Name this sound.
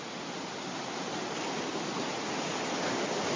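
ocean waves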